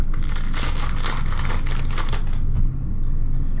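A trading-card pack's wrapper being crinkled and torn open by hand: a dense crackle for the first two and a half seconds or so, then quieter.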